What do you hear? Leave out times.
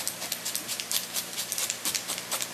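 Felting needle stabbing repeatedly into wool roving, punching through into a burlap-covered work pad: faint, rapid, even pokes.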